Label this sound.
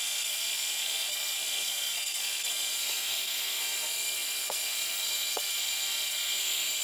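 heat gun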